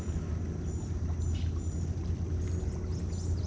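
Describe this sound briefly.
Steady low outdoor rumble.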